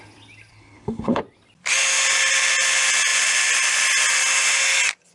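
A cordless drill boring a hole into a timber brace: a couple of knocks about a second in, then the drill runs at a steady, even speed for about three seconds and stops abruptly.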